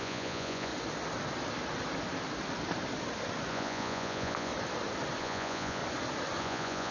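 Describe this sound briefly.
Steady rushing of a mountain stream's water, an even hiss with no rhythm.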